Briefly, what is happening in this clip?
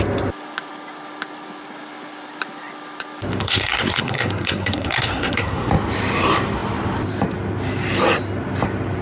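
Kitchen food preparation: repeated sharp knife strokes and scraping on a wooden cutting board.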